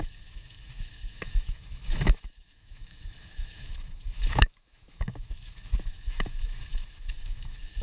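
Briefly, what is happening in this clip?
Scott Scale 960 hardtail mountain bike ridden along a dirt trail, heard from a chest-mounted action camera: wind on the microphone and tyres rumbling over the dirt, with frequent rattling knocks as the bike hits bumps.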